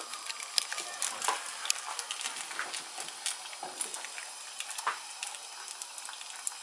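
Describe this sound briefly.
An egg frying in oil in a cast-iron frying pan: a steady sizzle with scattered crackling pops, a few of them louder.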